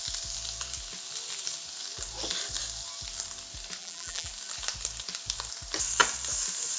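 Minced beef and onions sizzling as they fry in a pot, with a wooden spoon stirring and scraping through them; a few sharper scrapes of the spoon come in the last few seconds.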